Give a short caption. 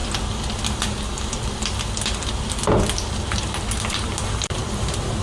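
Egg-coated fish fritters (flounder and tuna jeon) frying gently in oil in a nonstick pan over a low flame: a soft sizzle with scattered small crackles.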